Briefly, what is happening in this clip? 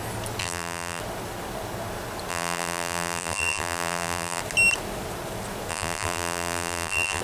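Handheld Topdon OBD2 scan tool giving short, high key-press beeps as its buttons are pressed to move through the menus, about eight beeps spaced unevenly with near silence between.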